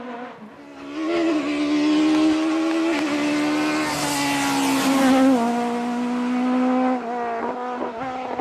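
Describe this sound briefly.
Peugeot 306 Maxi Kit Car rally car engine at full throttle.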